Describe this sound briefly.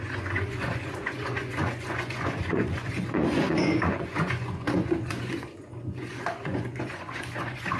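Wooden spoon stirring runny cake batter in a plastic bowl.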